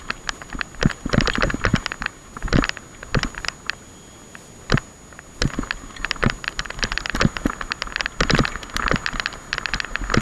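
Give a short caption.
Mountain bike rattling and knocking over a rough, bumpy grass track, with irregular sharp clatters from the bike and the swish of tyres through grass.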